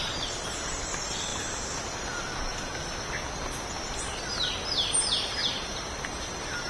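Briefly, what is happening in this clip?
Forest ambience: a steady high insect hum.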